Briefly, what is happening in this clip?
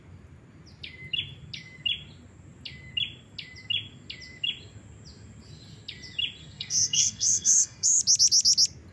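Female black-winged flycatcher-shrike (jingjing batu) calling.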